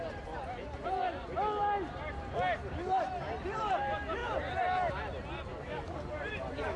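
Men shouting short, raised calls across an outdoor soccer field during play, several voices one after another, over a low steady rumble.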